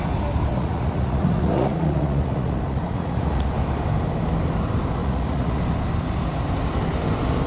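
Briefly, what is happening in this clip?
Steady low rumble of idling engines from the emergency vehicles, mixed with road traffic.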